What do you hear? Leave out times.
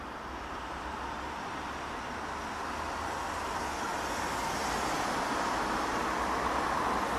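Distant roar of an Airbus A340-300's four CFM56 jet engines as the airliner climbs overhead.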